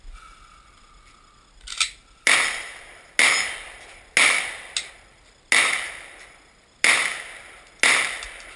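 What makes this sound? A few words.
gunshot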